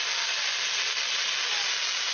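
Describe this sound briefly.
Fine water spray hissing steadily as it showers an Asian elephant's head and hide.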